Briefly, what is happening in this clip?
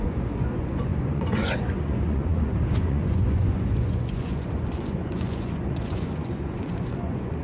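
Metal spoon scooping ground meat and vegetable filling from a frying pan and spreading it over stacked flatbread.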